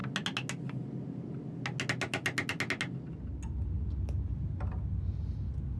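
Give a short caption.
Hand chisel paring wood inside the bored hole of a wooden mallet head: faint scraping and small clicks over a steady low hum.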